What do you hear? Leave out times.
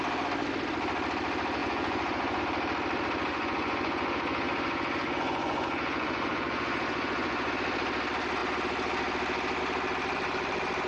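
Engine-driven mobile clay brick extruder running steadily under load, its motor chugging with a fast, even beat while it presses out raw bricks.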